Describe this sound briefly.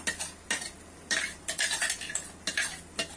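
A wooden spatula scrapes and knocks against a metal kadhai as thick onion-tomato-cashew paste is stirred continuously while it fries, in irregular clusters of scrapes.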